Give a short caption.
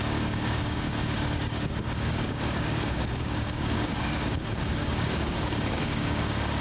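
A vehicle engine running steadily on the move, with constant road and wind noise.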